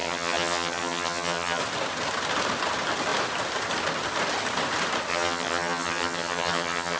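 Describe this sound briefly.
Heavy hail coming down hard: a dense, steady clatter of countless hailstones striking the ground, a pickup truck and plastic wheelie bins.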